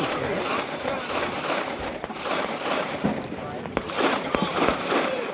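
A few scattered, sharp handgun reports from shooting on other stages of a practical pistol match, heard over the murmur of people talking.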